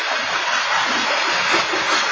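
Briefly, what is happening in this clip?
Freight train cars rolling through a grade crossing.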